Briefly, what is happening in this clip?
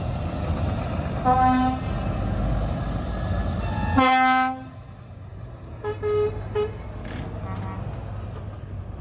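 Truck horns sounding.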